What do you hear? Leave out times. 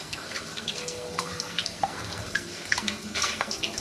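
Water dripping and trickling into a pool in a limestone cave: many small, irregular drips and plinks over a faint steady trickle.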